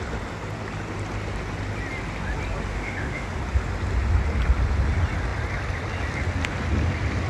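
Shallow river water running over a rocky bed: a steady rushing noise with a low rumble underneath.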